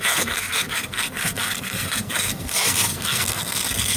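Halves of a plastic toy peach rubbed and pressed against each other in the hands, a rough scratchy sound of many quick short strokes, one louder stroke a little before the end.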